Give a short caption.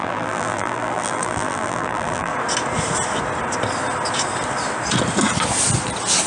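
Metal scraping and light clinking as a condenser fan motor and its wire grill are handled on a stand, over a steady outdoor background noise.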